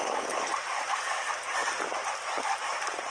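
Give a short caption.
A dog panting as it runs on a lead beside a moving bicycle, over a steady rush of wind and tyre noise.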